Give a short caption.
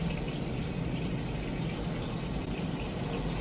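Tap water running steadily into a sink as a face is washed.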